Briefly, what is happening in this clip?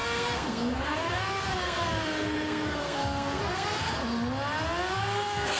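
Sport motorcycle engine revved hard again and again during a rear-tyre burnout.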